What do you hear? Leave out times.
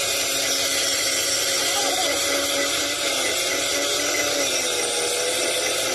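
A power tool running continuously: a motor whine that wavers slightly in pitch over a steady hiss.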